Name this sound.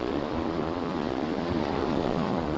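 ocean surf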